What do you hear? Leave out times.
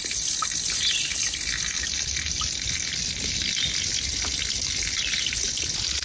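Small trail-side water source trickling and dripping steadily, a faint even splashing hiss with small drips.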